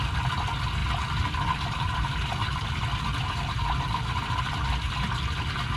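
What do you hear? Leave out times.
Grey waste water rushing steadily out of a drain pipe and splashing into a concrete drain chamber: the flow that shows the blocked line has been cleared.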